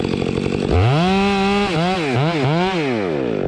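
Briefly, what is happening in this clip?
Two-stroke chainsaw idling, its throttle opened again and again so the engine note rises and falls.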